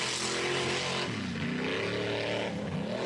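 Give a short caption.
S-10 mega truck's freshly installed engine revved hard again and again, its pitch climbing and dropping back many times.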